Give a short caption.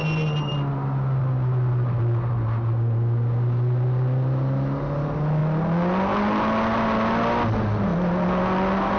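Mitsubishi Lancer Evolution VIII's turbocharged 2.0-litre four-cylinder engine heard from inside the cabin on track. Its pitch rises and falls through gear changes and braking.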